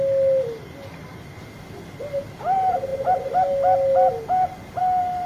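Zebra dove cooing: a rapid rolling coo that ends in a long held note falling away at the end, given twice. Over the second one, a second, higher-pitched dove calls a string of short coos and then one long note.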